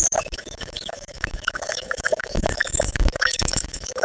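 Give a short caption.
Grackles crowding a bird feeder: a busy patter of wing flutters, with many small clicks and taps of beaks and feet on the feeders and short bird chirps in between.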